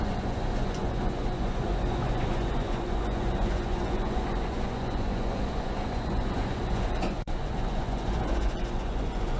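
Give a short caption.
Racing truck's diesel engine running hard, heard from inside the cab along with wind and road noise. A few sharp knocks or rattles cut through the steady drone.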